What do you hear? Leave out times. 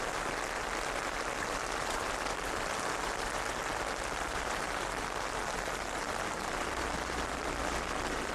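Steady rain falling on wet pavement, an even hiss.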